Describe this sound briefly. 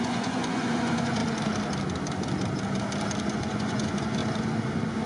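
UAZ-469 engine running steadily under load as the 4x4 ploughs through deep snow.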